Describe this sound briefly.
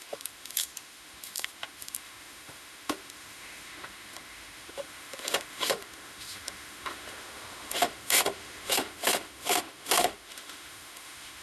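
Sharp clicks and knocks from fastening a wooden bee swarm trap box to a tree trunk with a cordless drill.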